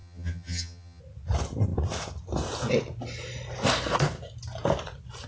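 A cardboard wand box being handled and opened: scattered knocks and clicks of the box and lid, with rustling and scraping in between.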